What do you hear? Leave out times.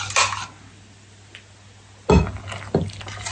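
Scattered kitchen handling noises: a knife scraping and tapping yeast starter out of a plastic blender cup into a glass bowl of flour.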